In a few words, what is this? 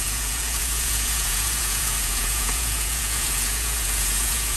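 frying chicken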